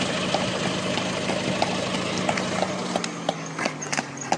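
An engine running steadily nearby, its pitch dropping slightly about two and a half seconds in. From about halfway, a horse's hooves clop on the asphalt road, getting louder as it trots closer.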